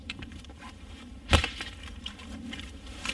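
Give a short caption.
Split logs and bark slabs being pulled off a stacked-log reflector wall and tossed aside.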